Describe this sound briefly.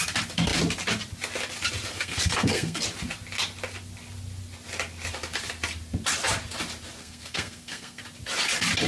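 A crumpled paper ball crinkling and skittering against an acrylic bathtub as a kitten bats and chases it, with scattered light taps and scuffs of paws.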